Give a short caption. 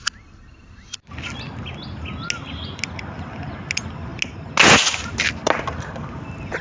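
A plastic water bottle holding nail polish vapour is lit with a lighter. Over a steady hiss come three short, loud bursts of noise.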